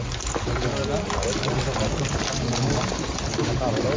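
A group of police officers talking over one another, indistinct, with scattered small clicks and knocks and one sharper click about three and a half seconds in.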